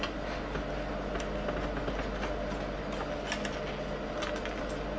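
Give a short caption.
Scattered light clicks and taps from a screwdriver and hands working on the Amiga 500 Plus's internal floppy drive and its metal shield, over a steady low hum.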